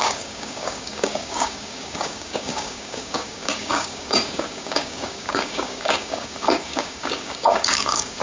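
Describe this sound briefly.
Close-up chewing of a vanilla crème brûlée macaron with a torched-sugar top: quiet, irregular wet mouth clicks and small crunches.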